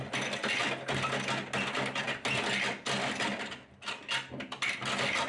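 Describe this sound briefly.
Hand-operated machine-gun belt-loading machine clattering as it seats rifle cartridges into a metal ammunition belt: rapid, continuous metallic clicking.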